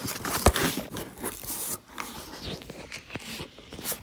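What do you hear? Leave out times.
Cardboard parcel being opened by hand.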